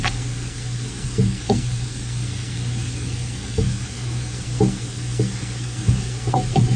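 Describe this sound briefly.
Scattered soft knocks and clicks from handling at the altar, the chalice raised and set down and the priest moving, over a steady low hum.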